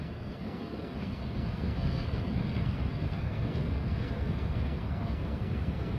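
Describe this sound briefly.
Freight cars rolling slowly on the rails with a steady low wheel rumble.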